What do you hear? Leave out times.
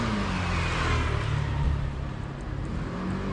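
Street traffic: a motor vehicle's engine goes past close by, its pitch dropping as it passes, over a steady low rumble of traffic.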